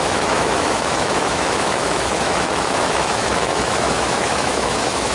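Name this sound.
rain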